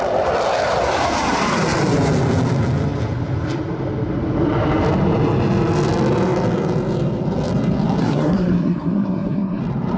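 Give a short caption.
F-16 fighter jet's engine roaring as the jet flies past low and climbs away.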